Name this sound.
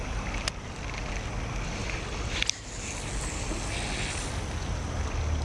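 ambient noise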